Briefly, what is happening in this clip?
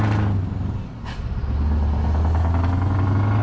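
DAF lorry's diesel engine pulling away and accelerating under load, its pitch rising through each gear.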